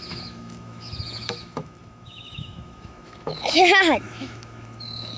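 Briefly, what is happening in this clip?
Hard plastic parts of a Nerf Rival target stand clicking and knocking as they are handled and snapped together, with birds chirping now and then in the background. A short burst of voice.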